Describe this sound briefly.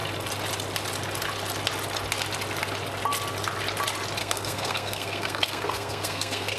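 Beaten egg poured into a pot of very hot deep-frying oil, the oil sizzling and crackling hard and steadily as the egg puffs up. Under it runs the steady low hum of a kitchen extractor fan.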